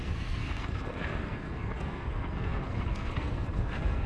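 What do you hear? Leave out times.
Wind buffeting the microphone as a mountain bike rolls along a dirt trail, a steady low rumble with the tyres' crunch on the dirt and a few faint clicks.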